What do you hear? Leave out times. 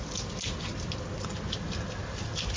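Glowing glue-and-borax slime, stiff like soft putty, squeezed and kneaded by hand. It makes faint, irregular wet squishes and small sticky pops.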